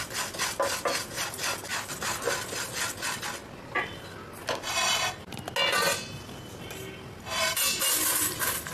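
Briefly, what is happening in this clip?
A wooden spatula stirring and scraping red poha (flattened rice) flakes around a dry pan as they roast, in quick, even strokes.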